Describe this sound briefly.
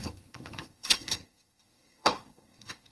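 Screwdriver prying up the clips of a Bosch alternator's voltage regulator.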